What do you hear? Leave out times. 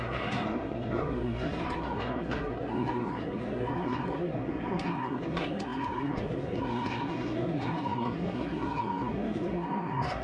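Bobcat T650 compact track loader's diesel engine running steadily, heard from the cab.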